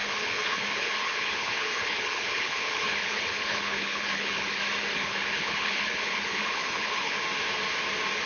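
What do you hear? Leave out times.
Countertop blender running at a steady speed, chopping whole Scotch bonnet peppers in vinegar down to a puree.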